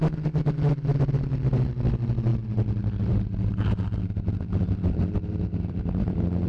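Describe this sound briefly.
Sport bike engine through an Austin Racing aftermarket exhaust, running in gear while riding.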